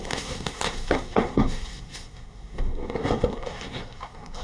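Grand Reserve basketball card box and its packs being handled: rustling and crinkling of pack wrappers with several sharp taps and knocks, the loudest about one and a half seconds in, then softer rustles.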